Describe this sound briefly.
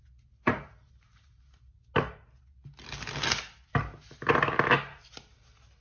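Deck of tarot cards being shuffled by hand.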